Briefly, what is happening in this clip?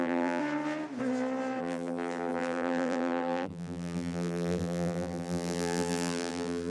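Racing engines revved hard up through the gears on a hill climb: each run climbs steeply in pitch, drops back at a gearchange and climbs again.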